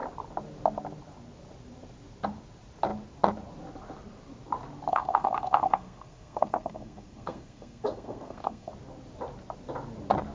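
Backgammon play: dice rattling in bursts, with sharp separate clicks of plastic checkers set down on the board and the game clock's buttons pressed between them.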